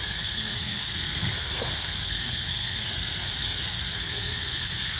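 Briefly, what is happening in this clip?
Steady, unbroken drone of cicadas in the forest.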